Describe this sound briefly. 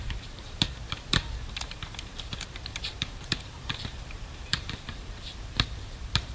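Irregular sharp taps and slaps of a basketball game on an outdoor hard court.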